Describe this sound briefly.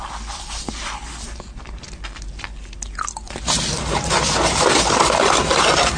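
Close-miked eating sounds of marshmallow rolls being bitten and chewed, a series of short squishy mouth sounds and clicks.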